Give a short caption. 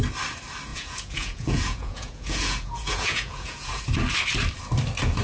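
A piece of butter being rubbed around the inside of a cake pan: faint, irregular swishing and scraping strokes as the pan is greased.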